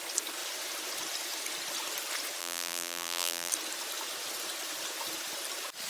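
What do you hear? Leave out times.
Shallow rocky stream running steadily, an even rush of water with scattered small clicks over it.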